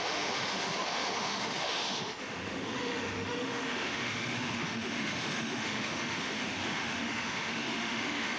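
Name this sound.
train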